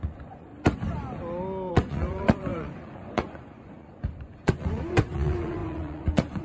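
Aerial fireworks show: shells bursting in sharp bangs, about eight of them at irregular intervals, over a steady low rumble from the display.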